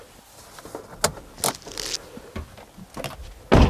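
A few faint clicks and knocks, then the Mitsubishi Delica D5's driver door shutting with a single solid thud near the end.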